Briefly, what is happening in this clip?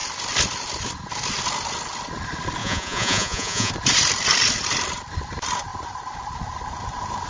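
Wood lathe running with a steady whine, irregular rattling and scraping over it from a tool cutting the spinning wood.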